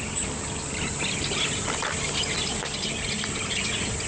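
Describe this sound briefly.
Steady high-pitched insect drone, with a few short bird chirps and scattered clicks over it.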